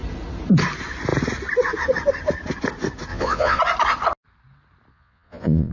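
A bird calling in a quick run of short, warbling notes for about three seconds, cutting off abruptly.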